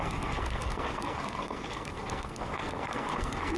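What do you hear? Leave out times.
Mountain bike rolling over a loose dirt and gravel trail: tyres crunching on gravel and the bike rattling over the rough surface, with wind noise.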